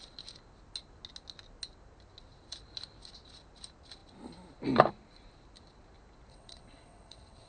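Screwdriver clicking and scraping against the small metal housing of a motorcycle suspension preload-adjuster drive motor as it is pried apart, with one much louder clunk about four and a half seconds in.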